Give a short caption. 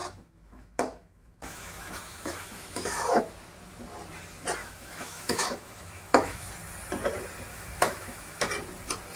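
Flat metal spatula scraping and stirring a thick, moist coconut, milk and sugar mixture around a metal kadhai, in irregular strokes with occasional taps on the pan.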